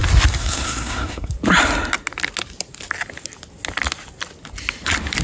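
A plastic military ration (MRE) pouch being torn open and crinkled by hand, heard as a run of short crackles and rustles. The loudest rustle comes about two seconds in.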